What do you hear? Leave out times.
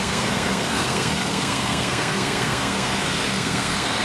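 Victorian Railways K-class steam locomotive K163 standing in steam, venting steam with a loud, steady hiss.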